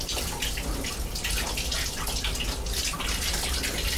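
Water running from a kitchen tap and splashing in the sink as someone washes. It starts just after the opening and shuts off shortly before the end.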